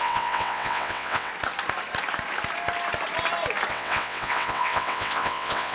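Large audience applauding in a concert hall at the end of a choir piece, with a few long high held calls over the clapping, heard through a phone recording.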